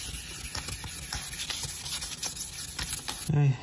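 Fine 1500-grit wet sandpaper rubbed by hand over the aluminium skin of a Muzzy motorcycle silencer: a steady scratchy hiss with a few sharp clicks, stopping abruptly near the end.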